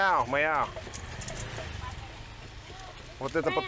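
Short bursts of conversational speech in the first second and again near the end, over a steady low hum in the background.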